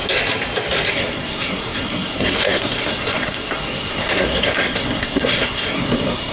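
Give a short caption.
Scattered sharp clicks and rattles of a young squirrel's claws on the wire bars of its cage as it climbs along the cage roof, over a steady hiss.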